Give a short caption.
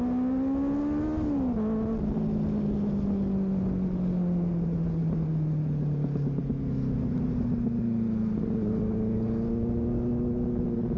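Superbike engine heard from the rider's seat.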